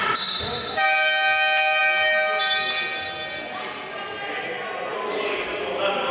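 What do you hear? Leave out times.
A basketball bouncing on a wooden gym floor during play, with players calling out, echoing in a large sports hall.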